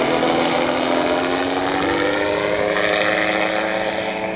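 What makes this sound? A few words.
aircraft engine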